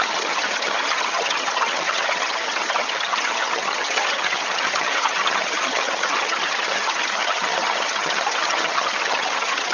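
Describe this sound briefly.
Shallow forest stream flowing: a steady, even rushing of water with faint scattered ticks.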